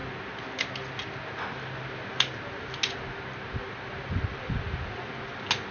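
A few sharp metallic clicks, the loudest about two seconds in, as a WinGun Sport 733 CO2 revolver is handled and its cylinder worked.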